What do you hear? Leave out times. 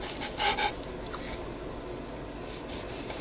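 Chef's knife sawing through a seared steak's crust on a wooden cutting board: faint, repeated rasping strokes as the blade works back and forth.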